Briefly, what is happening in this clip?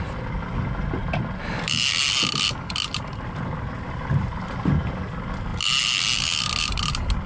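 Big-game fishing reel working against a hooked dorado (mahi mahi).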